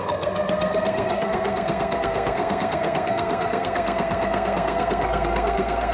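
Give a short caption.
Janome 8002D overlock machine (serger) stitching a 4-thread wide overlock seam along a fabric edge, as a test run after its looper tensions were tightened.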